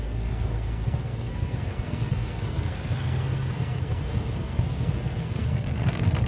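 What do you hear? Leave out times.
Heavy rain falling on a moving car's roof and windshield, heard from inside the cabin, over the steady low running of the car and its tyres on the wet road.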